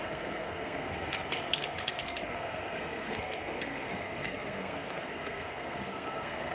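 A quick run of light clicks and clinks about one and a half seconds in, with a few more a second later, from small kitchen items being handled, over a steady background hum.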